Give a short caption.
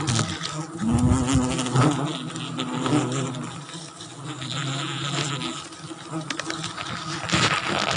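Wild honeybees buzzing in flight close by, with a wavering drone that comes and goes.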